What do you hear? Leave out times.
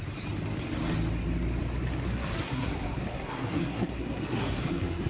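Inside a moving passenger bus: steady engine and road noise, with occasional sharp knocks and rattles from the body.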